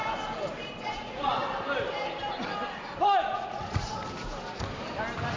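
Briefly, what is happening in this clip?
Voices shouting across a large sports hall during a kickboxing bout.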